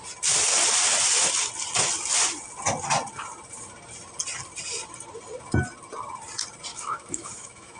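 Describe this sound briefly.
Close eating and handling noises from a person eating a peeled banana without hands.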